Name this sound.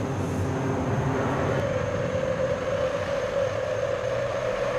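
drone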